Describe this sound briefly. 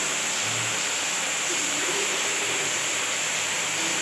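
Wall-mounted shower body jets spraying water in a steady hiss.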